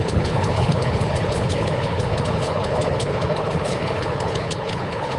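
Providence & Worcester diesel-hauled passenger train rolling by: a steady low diesel engine rumble with the wheels clicking over rail joints, many sharp clicks a second.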